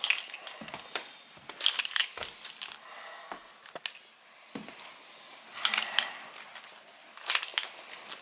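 Cardboard packaging being handled: irregular rustling and crinkling with scattered clicks and knocks, busiest about one and a half seconds in and again in the last few seconds.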